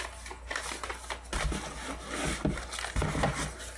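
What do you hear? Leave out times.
Trading cards and paper envelopes being handled and shuffled on a tabletop: a dense, irregular run of rustles and small clicks.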